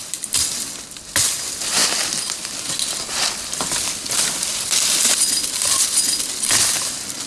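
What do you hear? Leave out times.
Heather stems and brush being cut and broken: sharp snaps and cracks at irregular intervals, among the rustle of branches and leaves pushed aside.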